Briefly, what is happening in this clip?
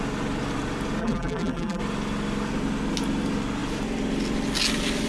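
A small engine running steadily at one constant speed, a low even drone, with a few light clicks of cutlery.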